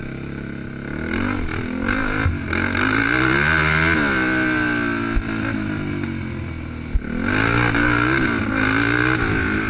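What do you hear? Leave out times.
Honda 300EX quad's single-cylinder four-stroke engine revving hard and dropping back again and again as it is ridden around a motocross track, heard close up from the rider's seat.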